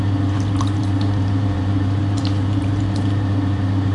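Electric potter's wheel motor humming steadily, with faint wet squishes and drips from hands sliding on the spinning, water-slicked stoneware clay as the cylinder walls are slowly pulled up.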